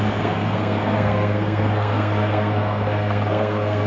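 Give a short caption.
AS532 Cougar military helicopter running on the ground with its rotors turning, its twin turboshaft engines giving a steady low drone with a faint high whine.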